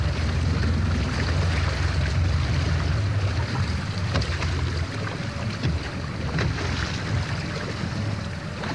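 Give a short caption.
Boat's outboard engine idling with a steady low rumble, under wind buffeting the microphone and water washing along the hull.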